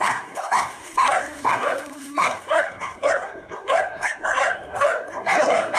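Dogs barking over and over, about two barks a second.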